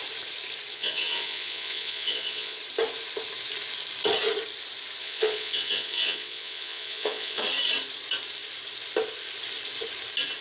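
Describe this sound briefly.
Sliced onions and ginger-garlic paste sizzling in hot oil in a metal pot.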